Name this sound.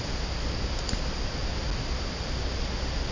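computer mouse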